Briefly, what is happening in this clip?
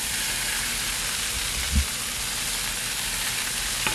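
Salt-and-pepper mullet fillets sizzling in hot oil in a nonstick frying pan, a steady hiss.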